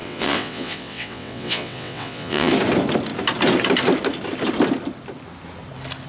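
Knocks and clattering of a kart on its wheeled metal stand being rolled out of an enclosed trailer and down a plywood ramp. There is one sharp knock about half a second in, then a dense rattle of hard knocks for a couple of seconds in the middle. A low steady hum comes in near the end.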